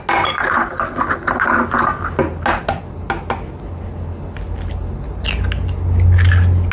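Eggs being cracked against a glass measuring cup and tipped into a glass mixing bowl: a series of sharp taps and clinks of shell on glass, some briefly ringing. A low hum comes up in the second half.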